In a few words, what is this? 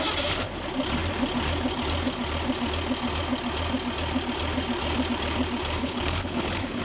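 tractor engine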